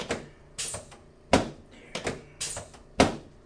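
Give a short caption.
Chiropractic treatment on the chest.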